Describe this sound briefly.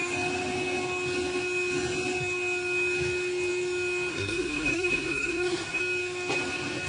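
Handheld vacuum cleaner switched on, its motor whine rising to a steady pitch and running.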